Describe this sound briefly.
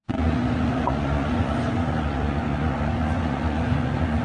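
Steady machine hum with a constant low drone.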